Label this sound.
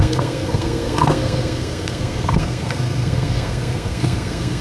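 clicks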